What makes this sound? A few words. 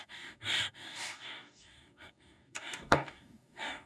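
breathing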